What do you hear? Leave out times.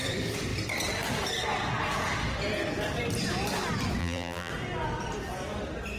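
Badminton play in a large sports hall: a few sharp racket strikes on the shuttlecock, with voices in the background.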